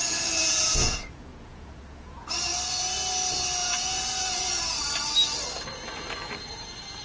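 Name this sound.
electric motor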